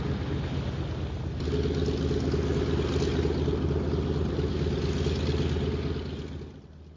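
A Mitsubishi Zero fighter's 14-cylinder twin-row radial piston engine running on the ground at low power, with a steady, rapid run of firing pulses. The sound grows fuller and louder about a second in and fades away near the end.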